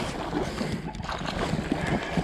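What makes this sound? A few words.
water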